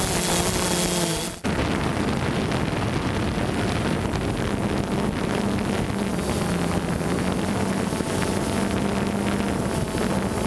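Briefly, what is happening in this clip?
DJI Phantom 2 quadcopter's motors and propellers humming steadily in flight, picked up by the camera on the drone, with wind hiss.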